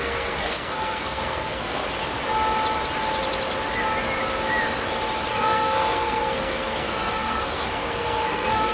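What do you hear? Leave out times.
Countryside ambience: scattered short bird chirps over a steady background hiss.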